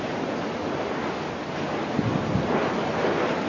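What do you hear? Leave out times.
Steady rushing noise from an active lava vent and channel, with wind gusting on the microphone in a few swells.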